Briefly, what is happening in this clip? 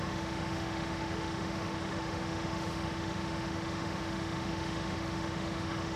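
Diesel engine of a standing passenger train idling: a steady hum with a constant whine on top, unchanging throughout.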